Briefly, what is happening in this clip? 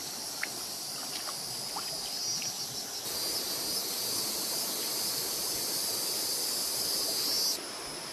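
Riverside forest ambience: water splashing and trickling as a fish is washed at the river's edge.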